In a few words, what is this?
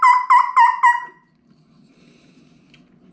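turkey call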